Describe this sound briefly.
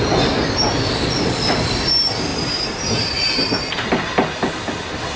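Tobu 5700 series electric train rolling slowly over points.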